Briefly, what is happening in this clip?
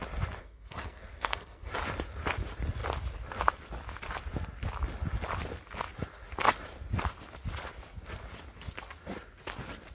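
Footsteps of a person walking along a dirt forest path, an uneven run of steps without pause.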